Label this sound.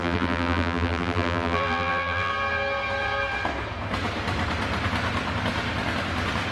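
tractor engine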